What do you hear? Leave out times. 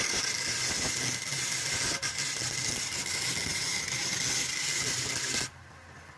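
Wood lathe turning a red wood cylinder while it is smoothed by hand with a rough abrasive held against the spinning surface.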